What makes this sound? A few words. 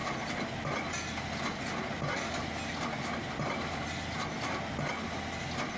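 pile hammer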